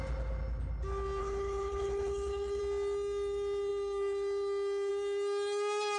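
A conch shell (shankha) blown in one long steady note that begins about a second in and holds to the end, sounded to mark the start of a puja, over a low rumble.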